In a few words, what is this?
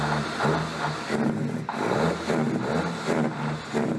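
truck engine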